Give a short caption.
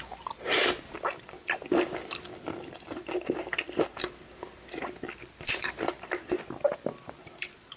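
Close-miked eating of sauced, crispy fried chicken wings: a steady run of short crunches, bites and wet chewing clicks.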